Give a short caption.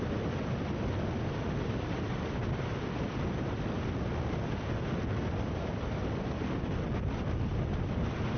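Steady wind rushing over the bike-mounted action camera's microphone as a mountain bike rolls fast down an asphalt road, with the tyres humming on the tarmac underneath.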